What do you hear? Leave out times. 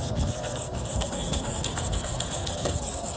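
Wet 600-grit sandpaper rubbed back and forth by hand over a plastic headlight lens, a steady soft scratchy hiss.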